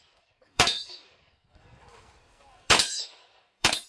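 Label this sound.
gunshot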